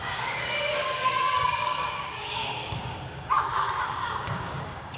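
Volleyball rally in a gym: a few sharp hits of the ball, echoing in the hall, with players' voices calling.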